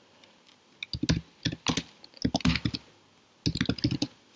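Typing on a computer keyboard: quick runs of keystrokes in four short bursts with brief pauses between them, starting about a second in.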